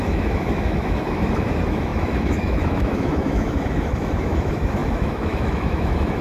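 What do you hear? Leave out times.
Tank cars of a freight train rolling past: a steady rumble of steel wheels on the rails, growing slightly louder.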